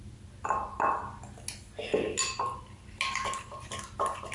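A nearly empty glitter glue bottle squeezed out over a bowl with a few separate clicks. From about three seconds in, a plastic spoon stirs runny, unset slime and clicks rapidly against the side of the bowl.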